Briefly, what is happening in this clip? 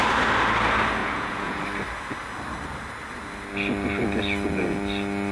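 Pilot T85M valve radio's loudspeaker as it is tuned across the band.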